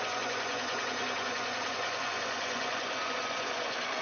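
Electric anchor windlass running with a steady hum as it hauls the anchor chain aboard over its gypsy. It cuts off suddenly near the end.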